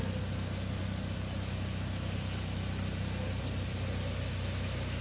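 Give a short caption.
Auto-rickshaw engine running steadily under way, heard from inside the open passenger cab, with a noisy rush of wind and tyres on the wet road.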